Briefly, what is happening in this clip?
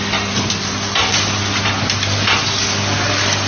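Loose coir fibre crackling and rustling as it is pushed by hand into a vertical baler's chamber, with a few sharp clicks. A steady low hum runs underneath.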